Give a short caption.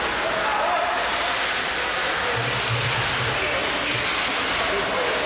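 Ice hockey rink sound during play: sharp sticks and puck hitting now and then, with thuds against the boards, over a steady hubbub of spectators' voices and calls.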